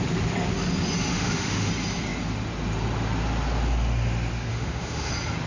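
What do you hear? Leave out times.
Two-car Randen tram arriving at a platform and slowing to a stop.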